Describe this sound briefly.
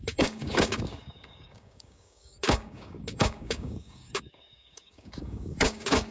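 1911 pistol firing six shots in three quick pairs.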